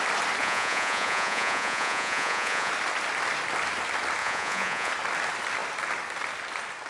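A large audience applauding, a dense steady clapping that fades out near the end.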